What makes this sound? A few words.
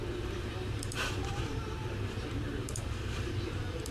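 computer mouse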